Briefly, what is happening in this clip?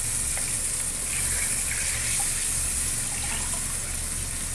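Hot fried spice masala sizzling in a wok as bone stock is poured in from a cup.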